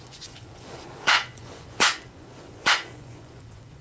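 A rusty iron cannonball smacked three times against an aluminium-foil-wrapped cannonball in glancing blows: three sharp cracks, less than a second apart. The cracks come from a small thermite reaction set off between the rust and the aluminium foil.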